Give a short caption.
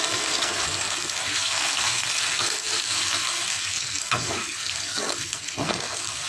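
Water and oil sizzling in a hot wok of tofu and tempeh, the sizzle dying down steadily as the water heats. A metal spatula stirs, scraping and knocking against the pan.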